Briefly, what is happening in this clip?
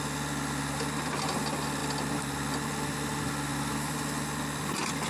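JCB 3DX backhoe loader's diesel engine running steadily under digging work, with a scattering of sharp metallic knocks from the backhoe arm and bucket as it digs mud.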